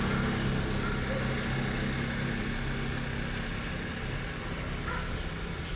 坪頂國小, Tamsui Dist., New Taipei City - In the morning
In the morning, Birds singing, traffic sound, Binaural recordings, Sony PCM D50 + Soundman OKM II
New Taipei City, Taiwan, 3 June 2012